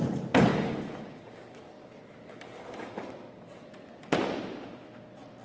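Thuds on a wooden gym floor as workout equipment and a mat are moved and set down: two heavy ones close together near the start, a faint knock about two and a half seconds in, and a sharp one about four seconds in that echoes in the large hall.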